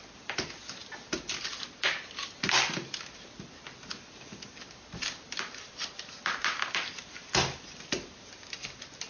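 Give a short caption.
LEGO SPIKE Prime plastic parts clicking and snapping as the hub, motor, cable and wheel are fitted together by hand.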